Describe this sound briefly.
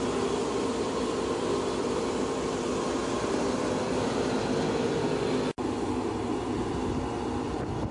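Tractor-driven threshing machine running steadily under load while threshing pearl millet, a loud continuous mechanical drone.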